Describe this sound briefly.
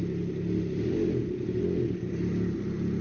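Ski-Doo 900 ACE Turbo three-cylinder four-stroke engine idling at about 1400–1450 rpm, running smooth with no misfire now that its spark plugs have been replaced.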